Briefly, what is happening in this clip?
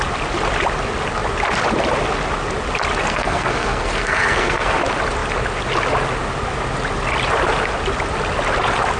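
Seawater splashing and lapping around a swimmer.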